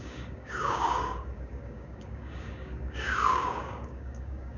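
A man taking two long, heavy breaths close to the microphone, about two and a half seconds apart.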